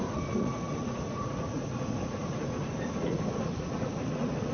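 Grafton steam locomotive crane travelling along rails: a steady hiss of steam mixed with the running noise of its wheels on the track.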